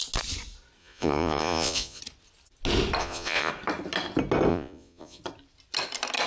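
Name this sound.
thunks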